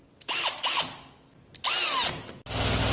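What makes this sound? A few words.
drain jetter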